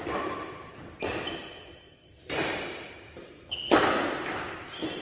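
Badminton rackets striking a shuttlecock during a rally: a series of sharp hits roughly a second apart, each ringing briefly in the hall's echo.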